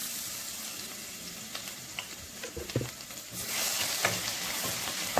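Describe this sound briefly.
Chopped garlic sizzling in hot oil in a nonstick kadai.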